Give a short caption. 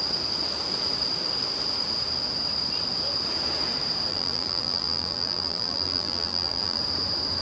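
Crickets singing outdoors at night: an unbroken, steady high-pitched trill. A faint low hum sits underneath for much of the time.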